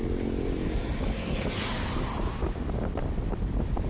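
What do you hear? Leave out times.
Wind buffeting the microphone of a camera on a moving bicycle, with road traffic alongside.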